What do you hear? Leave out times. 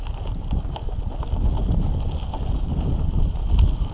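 Wind buffeting the microphone over the rumble of a mountain bike's tyres on a gravel road, with scattered clicks and rattles from the bike and its handlebar bag.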